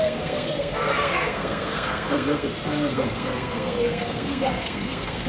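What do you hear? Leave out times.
Background chatter of visitors and children's voices over the steady trickle of small fountains.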